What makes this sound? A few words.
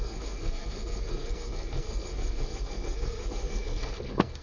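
car engine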